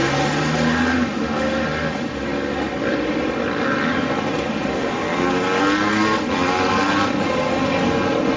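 Several supermoto race motorcycles racing together, their engines revving up and down in overlapping rising and falling pitches as the riders accelerate and shift.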